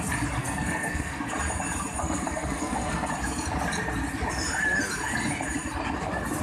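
Train running on the rails, heard from inside a diesel locomotive cab: a steady loud rumble and rattle of wheels on track, with a brief wavering wheel squeal about five seconds in.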